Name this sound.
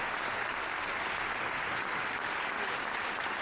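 audience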